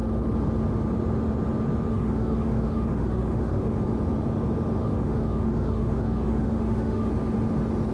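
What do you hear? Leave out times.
Airliner cabin noise in cruise flight: a steady roar of engine and airflow, with a constant low hum and a fainter, higher steady tone running through it.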